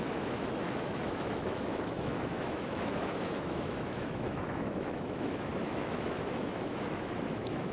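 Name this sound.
wind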